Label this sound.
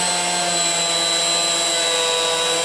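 power planer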